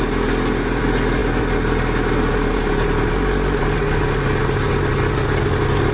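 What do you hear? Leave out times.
Farm tractor's diesel engine running steadily while driving, heard from the driver's seat beside the exhaust stack.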